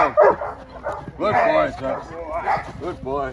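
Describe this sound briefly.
Dobermann barking repeatedly at a protection-training decoy.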